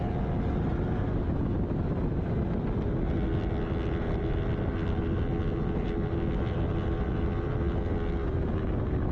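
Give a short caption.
Racing sport motorcycle engine running hard at high revs, with wind rushing on the microphone.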